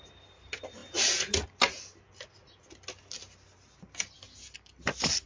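Rustling and light knocking handling noises in short scattered bursts, the loudest about half a second in and again about four and a half seconds in.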